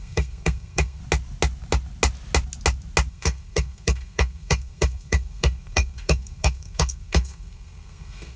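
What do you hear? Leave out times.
Hatchet striking wood in a series of sharp knocks.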